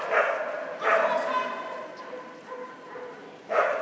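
A dog barking repeatedly while running, with three loud barks about a third of a second in, about a second in and near the end, and drawn-out pitched sounds between them.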